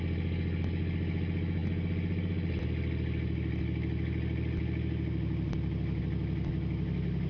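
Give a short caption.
1999 GMC Sierra's 4.3L V6 running through Flowmaster Outlaw mufflers while the truck is driven, with tyre and road noise underneath.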